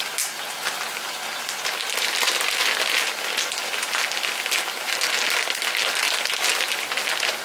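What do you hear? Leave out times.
A steady hiss.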